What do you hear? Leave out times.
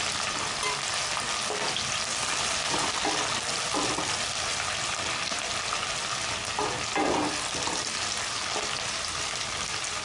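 Sliced onions frying in hot mustard oil in a kadhai, a steady sizzle. A spatula scrapes and knocks against the pan now and then as the onions are stirred.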